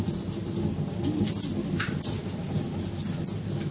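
Wood fire burning: a steady low rumble with scattered sharp crackles and pops, one louder pop about two seconds in.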